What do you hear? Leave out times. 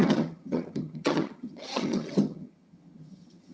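Irregular clunks, knocks and scrapes as a KTM 1190 Adventure's rear wheel is lifted and jiggled into the swingarm, its new wave brake disc being worked in between the caliper pads.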